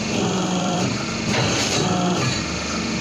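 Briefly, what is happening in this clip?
Paper plate making machine running with a steady hum.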